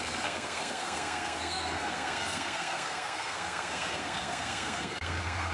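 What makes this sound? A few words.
heavy machinery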